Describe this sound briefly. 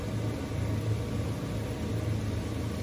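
Lamb steaks frying in a grill pan on a gas hob under a steady low rumble.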